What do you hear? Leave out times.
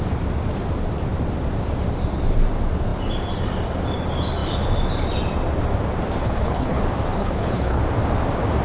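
Steady wind blowing through pine trees and brush, with a low rumble underneath.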